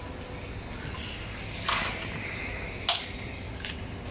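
Two sharp clicks about a second apart, the first trailing into a short scrape, as plastic trim clips on the front covers of a Scania G410 truck cab are worked loose by hand.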